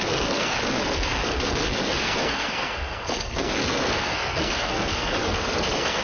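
Rapid, overlapping rifle fire from a line of soldiers shooting at targets on a range. The shots come too thick to separate and keep an even level, then die away near the end.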